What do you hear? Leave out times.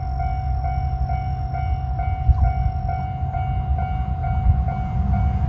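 Wind noise on the microphone with a steady high-pitched tone held throughout.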